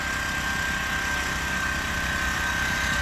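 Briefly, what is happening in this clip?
Small walk-behind farm machine running steadily as it is pushed along a soil bed, with a constant high whine over a low hum.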